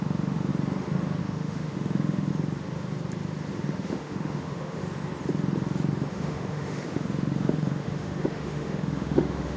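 Black-and-white domestic cat purring steadily while being stroked, the purr swelling and easing with each breath about once a second.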